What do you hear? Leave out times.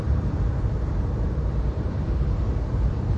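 Car driving at highway speed, heard from inside the cabin: a steady low rumble of tyres, road and engine.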